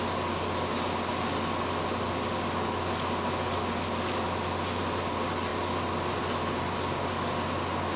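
Handheld whiteboard eraser wiping marker writing off a whiteboard in quick repeated strokes, over a steady low room hum.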